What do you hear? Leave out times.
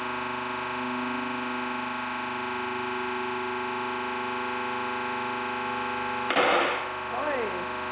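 Hydraulic press running with a steady hum as its ram bends a melamine-coated furniture board.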